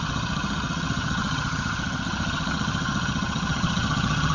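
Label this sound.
skidder engine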